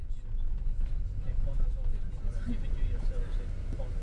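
Steady low rumble of a moving bus's engine and road noise heard from inside the bus, with indistinct voices over it.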